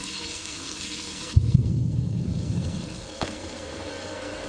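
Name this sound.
water tap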